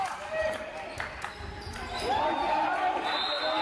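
A handball bouncing on the sports-hall floor, a few sharp thuds in the first second and a half, over the voices and shouts of spectators.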